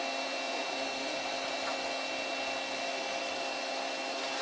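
Steady running hum of a powered-up CNC lathe standing idle with its spindle stopped, a constant machine drone with a few held tones.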